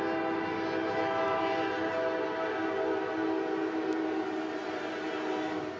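Diesel locomotive's multi-chime air horn sounding one long, steady blast that stops about five and a half seconds in, leaving the rumble of the passing train.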